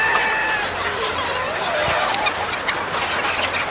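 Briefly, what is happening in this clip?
Chickens clucking and calling in short bursts.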